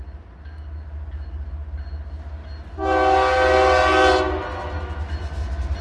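Diesel freight locomotive's multi-note air horn sounding one long blast that starts about two and a half seconds in and cuts off sharply a second and a half later, over a steady low rumble.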